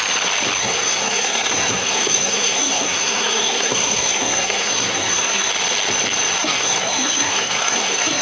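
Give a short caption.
Helicopter flying low and slowly overhead: a steady turbine whine over the fast chop of the rotor blades.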